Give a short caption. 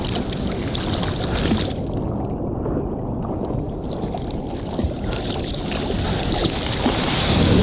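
Sea water rushing and splashing around a surfboard, with wind buffeting the microphone.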